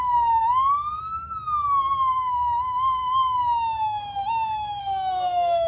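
Emergency vehicle siren wailing: the pitch climbs for about two seconds, then slowly falls, with short upward bumps near the end.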